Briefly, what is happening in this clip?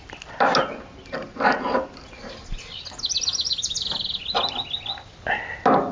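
Scattered metal clinks and knocks of hand tools working the belt-tension adjuster and mounting bolts on a sawmill's engine mount.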